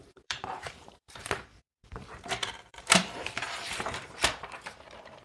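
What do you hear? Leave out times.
Paper trimmer cutting printed card tags apart: an irregular run of clicks and knocks as the sheet is set in place and the cutter worked, with short scratchy cutting stretches between them.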